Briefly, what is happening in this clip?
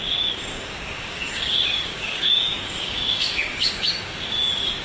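Small forest songbirds singing and calling.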